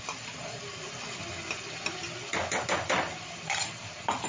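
Steel mixer-grinder jar clanking against a metal kadhai as the last of the ground masala is emptied out: a cluster of metal knocks about halfway through, then two more near the end.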